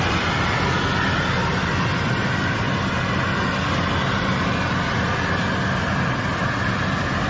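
Combine harvester running steadily while cutting rice paddy: a continuous engine and machinery drone that eases slightly in loudness as the machine moves away.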